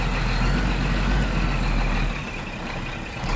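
Plastic toy bus pushed by hand over loose gravel and stones, its wheels and body crunching and scraping on the rocks, over a steady low rumble.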